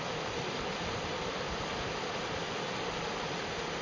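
Water rushing steadily over and through a beaver dam, an even hiss that holds level throughout.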